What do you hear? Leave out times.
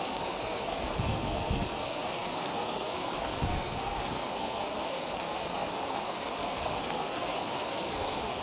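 Steady rain falling, an even hiss.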